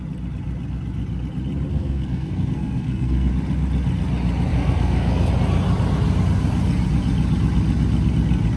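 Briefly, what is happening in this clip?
Audi R8 supercar engine running loudly, its pitch rising and falling with repeated revs.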